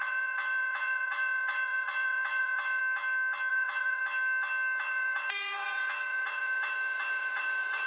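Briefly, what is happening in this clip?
Level crossing warning bells ringing with a rapid, even beat.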